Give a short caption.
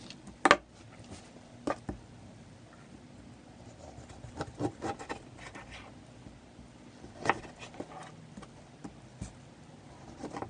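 Knife cutting an orange into quarters on a paper-lined wooden cutting board: a handful of separate sharp knocks as the blade meets the board, with quieter handling sounds between.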